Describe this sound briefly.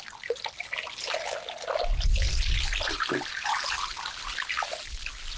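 Water from a garden hose splashing and trickling over a large sturgeon head and into its open cavity.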